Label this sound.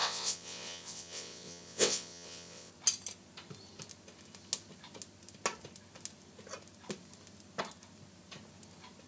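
dishes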